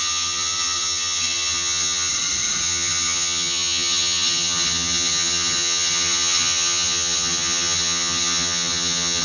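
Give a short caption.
Zipline trolley's pulley wheels running fast along the steel cable: a steady high whine with several tones over a rushing noise.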